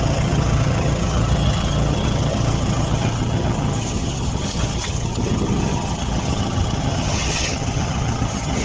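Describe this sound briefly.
Deutz-Fahr Agrofarm 85 tractor's diesel engine idling steadily.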